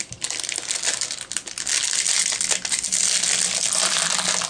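Small clear plastic bag of toy accessories crinkling as it is handled and opened, the crinkling growing denser and louder about two seconds in.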